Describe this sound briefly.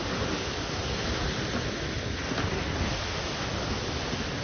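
Steady surf washing on the shore, with a strong wind buffeting the microphone in gusty low rumbles. A few faint knocks are heard.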